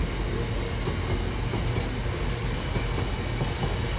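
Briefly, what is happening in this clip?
Long GBRf freight train of bogie box wagons rolling past, a steady rumble of wheels on rail with the clickety-clack of wheels over rail joints.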